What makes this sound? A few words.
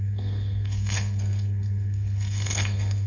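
scissors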